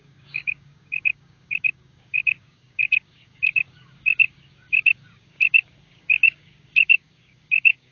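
Female quail calling: a steady series of paired short, high notes, about one and a half pairs a second, growing louder and stopping about eight seconds in.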